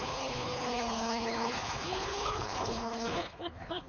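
Fart sounds: a long steady buzz lasting about a second and a half, then a shorter buzz that bends upward, and a brief one about three seconds in.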